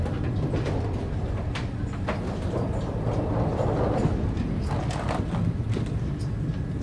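Ferry's engines running with a steady low rumble, with scattered clicks and knocks over it.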